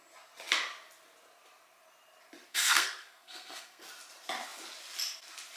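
Shattered pieces rattling and clinking inside a product box as it is lifted and tilted: the item inside has broken in shipping. A short rattle about a second in, the loudest clatter about three seconds in, then several lighter clinks.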